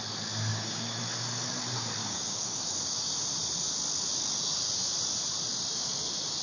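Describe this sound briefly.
Chorus of cicadas in the trees.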